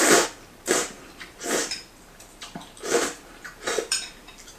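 A person slurping udon noodles and broth from a bowl held to the mouth: about five short slurps over a few seconds, the first one the longest.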